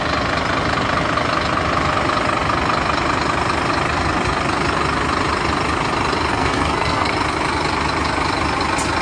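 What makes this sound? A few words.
truck engine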